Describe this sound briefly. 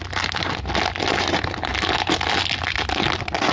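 A foil trading card pack wrapper being handled and torn open by hand.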